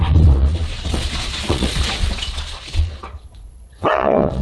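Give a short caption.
Siberian husky playing roughly with plush toys, with thuds and rustling as it shakes and tosses them on the rug.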